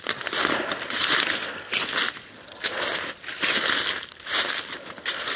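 Footsteps crunching through deep, dry fallen leaves at a walking pace, one rustling crunch after another.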